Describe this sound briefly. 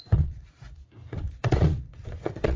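Savox steering servo of an RC crawler, running with its gear cover off.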